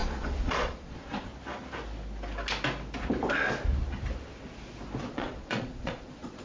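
Scattered metal clicks, knocks and scrapes as a rack-mount UPS chassis is pushed and wiggled against its mounting rails, the sharpest knock about half a second in.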